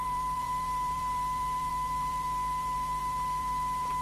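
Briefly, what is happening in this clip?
Steady 1 kHz test tone, the demodulated audio of a test-set signal received by the CB radio during a receiver sensitivity check.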